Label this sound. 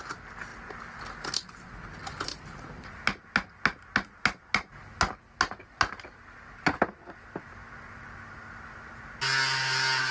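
hammer and chisel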